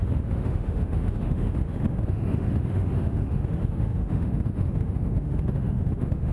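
Steady loud wind rumble on the microphone of a camera mounted on a moving pedal car, mixed with the rumble of the car rolling over the tarmac track.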